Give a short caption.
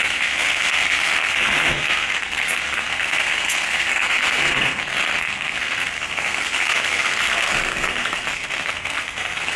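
Fireworks display: a continuous dense crackling from many rockets and bursting stars.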